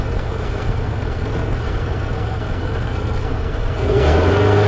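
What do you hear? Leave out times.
Scattered knocks and clunks in a small aluminium boat.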